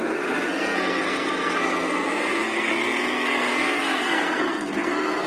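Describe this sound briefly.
Radio-controlled scale 4x4 trucks running through muddy water, with a steady engine-like drone.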